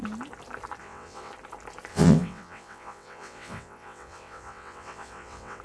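Beef short ribs bubbling at a simmer in soy-based braising liquid in an uncovered stainless steel pan, a steady run of small crackling pops. A single loud knock about one and a half seconds in, and a softer thud a little later.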